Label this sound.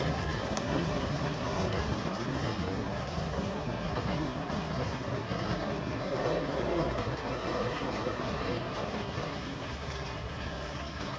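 freight train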